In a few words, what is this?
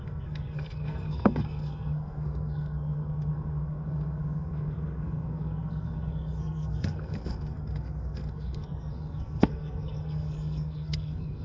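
boat motor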